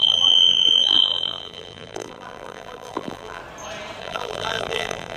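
A steady high-pitched signal tone lasting about a second, like a referee's whistle or game horn, followed by a few sharp knocks of a basketball bouncing and players' voices in a large, echoing sports hall.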